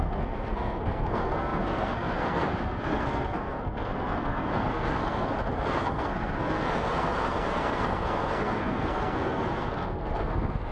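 Steady loud rush of wind buffeting the microphone of a camera on a moving bicycle, with a brief dip near the end.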